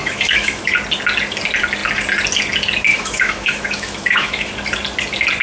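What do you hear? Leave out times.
Aquarium air-stone bubbles rising and popping at the water surface.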